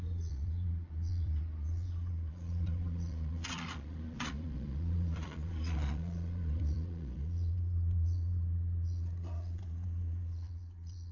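Metal tongs clinking against the iron firebox of a wood-fired stove, a few sharp metallic clicks about three and a half to six and a half seconds in, over a steady low rumble. Birds chirp faintly throughout.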